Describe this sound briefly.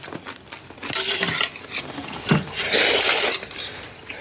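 Ramen noodles being slurped from a pot in several loud, hissing pulls.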